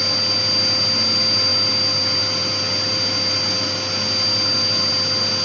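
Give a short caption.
2000 W snow machine running steadily, its blower giving a rushing air noise with a low hum and a high, steady whine.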